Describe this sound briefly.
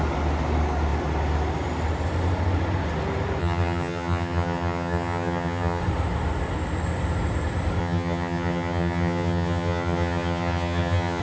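Caterpillar 988H wheel loader's six-cylinder diesel engine running under load as the machine drives and manoeuvres.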